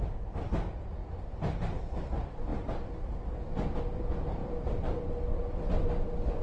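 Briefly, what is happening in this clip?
Meitetsu 4000 series electric commuter train running between stations, heard from inside the car.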